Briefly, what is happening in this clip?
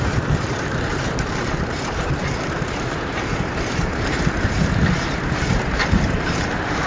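Wind rumbling and buffeting on the microphone over a steady hiss.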